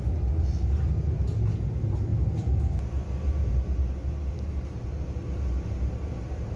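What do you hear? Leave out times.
Interior of an FGC UT-115 electric train running: a steady low rumble.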